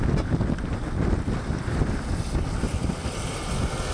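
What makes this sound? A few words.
vehicle engine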